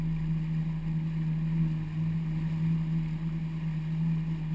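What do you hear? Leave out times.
Yamaha WaveRunner personal watercraft engine running under way at a steady cruising throttle.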